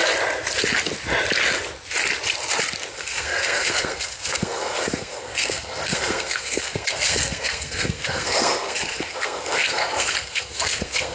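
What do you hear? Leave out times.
Footsteps at a steady walking pace on a wet, muddy dirt track strewn with dead leaves.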